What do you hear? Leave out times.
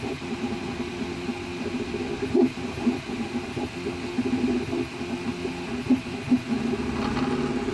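Prusa i3 MK2S 3D printer's stepper motors running as it prints, a whine that keeps jumping between pitches as the print head moves, with a few sharp clicks.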